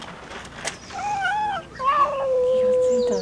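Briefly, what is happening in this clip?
Cats meowing.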